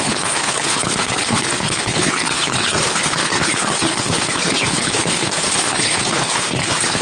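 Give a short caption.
Steady rain pattering on surfaces, a dense spatter of small drop ticks.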